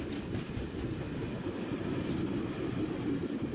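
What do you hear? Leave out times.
Freight train of tank wagons passing close by, hauled by a BB 27000 electric locomotive.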